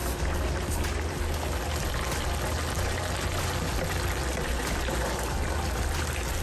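Sliced yellow squash and onions cooking down in a skillet: a steady sizzling, bubbling hiss with a few faint ticks, over a low steady hum.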